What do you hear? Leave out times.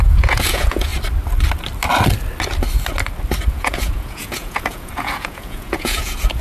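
A metal fork scraping and clicking against a thin aluminium foil pan as potatoes are scooped out, in irregular short strokes.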